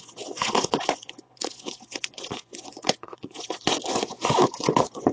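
A trading-card pack being torn open by hand, its wrapper tearing and crinkling in a quick run of crackles.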